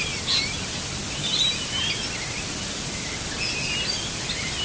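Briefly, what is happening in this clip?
Birds chirping and calling on and off over a faint, steady low background hum of open-air ambience.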